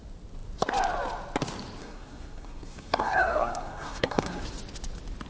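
Tennis rally on a hard court: about five sharp racket-on-ball strikes, with a high shriek that falls in pitch on every other shot as one player hits.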